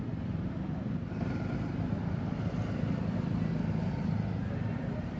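Steady low motor vehicle engine rumble, swelling a little about one and a half seconds in.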